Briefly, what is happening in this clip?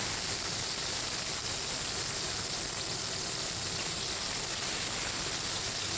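Battered chicken pieces deep-frying in hot oil in a pot: a steady, even sizzle.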